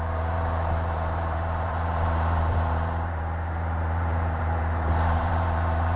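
1959 Cessna 150's four-cylinder Continental O-200 engine and propeller running steadily at full climb power.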